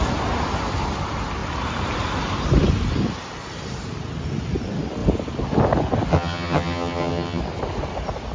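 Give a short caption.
Traffic on a multi-lane city street, cars and vans passing with a few louder swells, under wind rumbling on the microphone.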